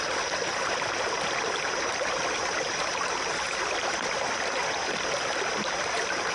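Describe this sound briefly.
Rocky forest stream running steadily over stones.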